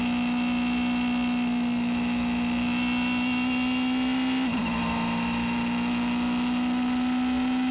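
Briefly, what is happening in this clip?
Norma prototype race car engine heard from the cockpit, running flat out with a steady high note.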